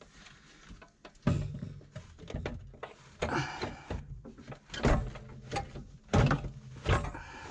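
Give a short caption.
Irregular knocks, thumps and scrapes of a small electric water heater's plastic casing being handled and lifted onto its wall mounting.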